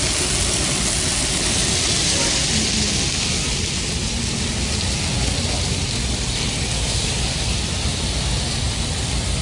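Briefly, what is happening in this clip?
Meat sizzling on a Korean barbecue grill plate: a steady hiss that swells and eases a couple of times, over a low steady rumble.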